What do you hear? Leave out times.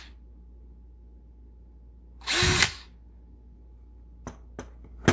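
Stanley 18V brushless cordless hammer drill running free with no load.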